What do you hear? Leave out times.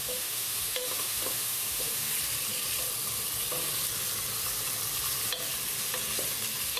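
Chicken pieces sautéing in oil with garlic and onion in a pot, sizzling steadily, while a wooden spatula stirs them, giving scattered short knocks and scrapes against the pot.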